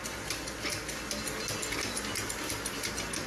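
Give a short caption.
A 2-ton Truper hydraulic floor jack being pumped by its handle, its saddle rising.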